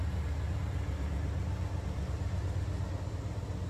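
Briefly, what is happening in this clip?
Norfolk Southern diesel freight locomotives passing close by, their engines running with a loud, steady low drone over the rumble of the train on the rails.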